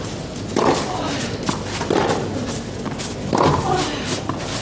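Tennis racket strikes on the ball in a baseline rally, three sharp hits about a second and a half apart, with fainter knocks between.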